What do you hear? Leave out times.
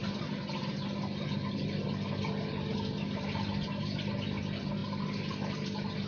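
Steady low hum under an even, water-like hiss.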